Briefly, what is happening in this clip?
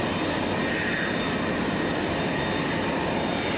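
Jet airliner engines running: a steady rushing noise with a faint high whine held over it.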